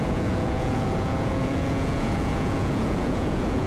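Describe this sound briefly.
Superbike engine running at highway speed under a steady rush of wind, its note drifting slowly up and down with the throttle.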